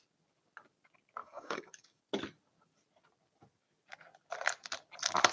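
Cardboard box of Upper Deck Engrained hockey cards being opened and its foil-wrapped packs handled: a few short rustles, then denser crinkling of foil and cardboard in the last two seconds.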